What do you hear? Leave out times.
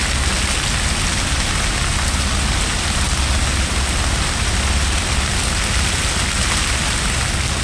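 Steady hissing noise with a low rumble beneath it, unchanging throughout, with no distinct strokes or knocks standing out.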